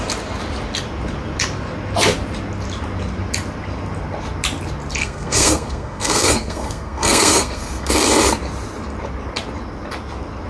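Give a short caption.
A man eating thin wheat noodles from soup.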